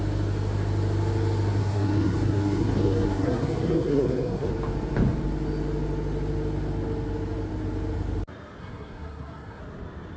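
City bus engine idling close by, a steady pitched hum with one short knock about four and a half seconds in. Near the end it cuts off abruptly to a quieter background.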